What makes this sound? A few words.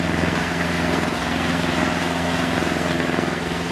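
boat engine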